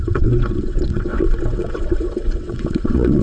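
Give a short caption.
Muffled water noise picked up by a submerged camera: rushing and gurgling as the diver swims, over a steady low hum.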